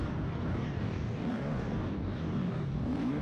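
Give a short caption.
Motocross bike engine close to the camera, loud throughout, its pitch rising and falling as the throttle is worked on the supercross track.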